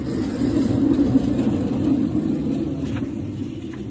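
7¼ inch gauge battery-electric miniature locomotive running away along the track, a steady low rumble that swells about a second in and then fades, with a couple of light clicks near the end.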